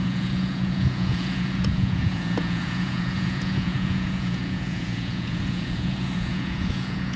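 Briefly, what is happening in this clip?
Valtra T214 tractor's six-cylinder diesel engine running at a steady pitch under load while pulling a mole drainage plough through the ground.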